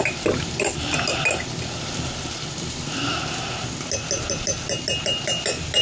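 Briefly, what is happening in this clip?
Metal teaspoon stirring tea in a ceramic mug, clinking against the sides over and over.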